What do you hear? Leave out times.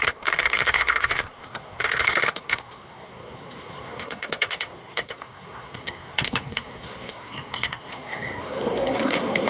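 Socket ratchet wrench clicking in quick bursts.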